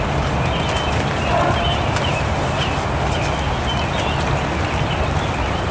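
Steady rain, with irregular drops tapping on open umbrellas.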